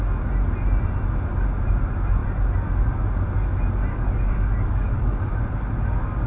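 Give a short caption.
Steady road and engine noise heard from inside a car's cabin while it drives at highway speed. It is an even, unbroken noise, heaviest in the low end.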